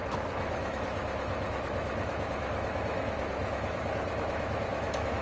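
A 1982 VW T25's 2-litre air-cooled flat-four engine idling steadily.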